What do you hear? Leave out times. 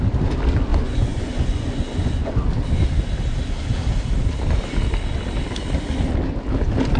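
Wind rushing over the microphone of a handlebar-mounted camera on a mountain bike riding at speed, with tyre rumble over the trail.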